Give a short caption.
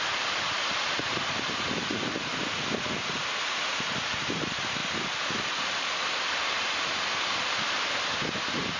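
Water falling in many thin streams down a concave fountain wall and splashing into the pool below: a steady, loud hiss of splashing water.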